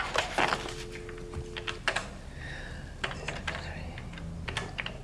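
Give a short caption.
Corded desk telephone being used to make a call.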